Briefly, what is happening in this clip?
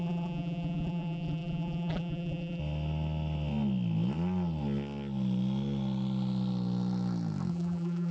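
Hyundai i20 WRC rally car's 1.6-litre turbocharged four-cylinder engine running close to its exhaust with the car standing still.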